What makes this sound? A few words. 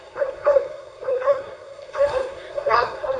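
dog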